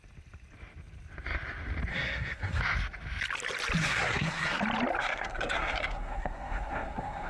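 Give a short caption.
A GoPro camera on a pole plunges into the water.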